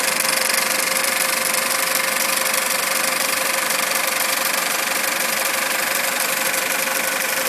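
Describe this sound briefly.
35mm film projector running, a steady mechanical whir and clatter with a constant hum.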